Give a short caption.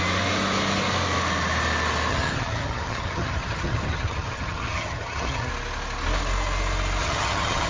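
Side-loading garbage truck with a Bucher GenV 22 body.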